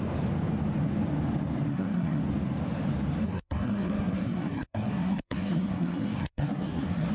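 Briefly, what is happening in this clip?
C-130 Hercules' four Allison T56 turboprop engines and propellers running on the runway: a loud, steady propeller drone.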